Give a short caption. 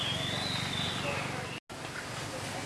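Outdoor woodland ambience with birds calling.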